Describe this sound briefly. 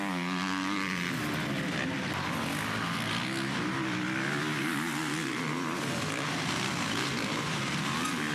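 Motocross motorcycle engines racing on a dirt track, several bikes overlapping, their pitch rising and falling continually as the riders rev through turns and jumps.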